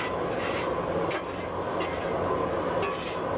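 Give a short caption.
A shovel scraping across a metal machine table in several irregular strokes, over a steady hum of shop machinery.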